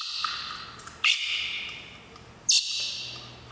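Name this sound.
blackbird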